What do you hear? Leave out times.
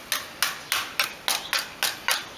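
Sharp knocks of a hand-held block tapping the ends of the bamboo sticks of a half-woven bamboo stool, driving them up or down to level the frame.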